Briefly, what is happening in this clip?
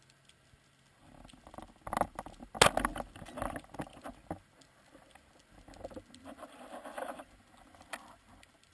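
Underwater swishing and rustling with sharp clicks and knocks, heard through a waterproof camera housing on a speargun as the diver moves through the water. It comes in bursts.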